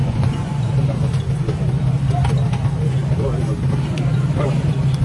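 A vehicle engine running with a steady low hum, under faint voices.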